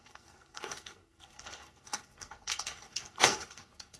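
Small packet of hinge parts being handled and opened by hand: faint, scattered rustling and crinkling, loudest about three and a half seconds in.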